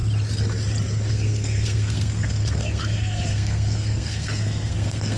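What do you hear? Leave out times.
Footsteps and light scuffs on a dirt path, a scatter of short ticks, over a steady low hum.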